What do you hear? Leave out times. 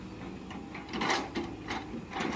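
Hitachi excavator's diesel engine running as its log grapple works, with repeated irregular wooden knocks and clunks as rubber-wood logs are gripped, dropped and shifted on the truck bed.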